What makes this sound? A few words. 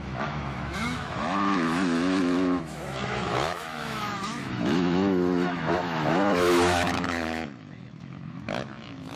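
motocross bike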